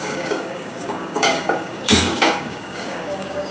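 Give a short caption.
Kitchen clatter: a metal frying pan and utensils knocking on a gas stove.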